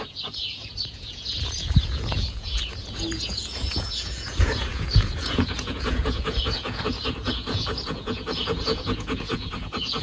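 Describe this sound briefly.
Wolf panting quietly and steadily in quick, even breaths with its mouth open.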